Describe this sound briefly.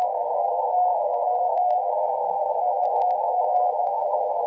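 Morse code sent with full break-in on an Elecraft KX2 transceiver: a steady sidetone near 700 Hz while keying, with the receiver's narrow band of hiss cutting back in between characters and words. It plays through a small external speaker.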